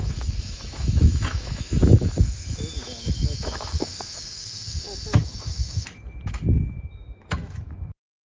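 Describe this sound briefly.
Rattlesnake rattling, a steady high buzz, as it is pinned with a grabber tool.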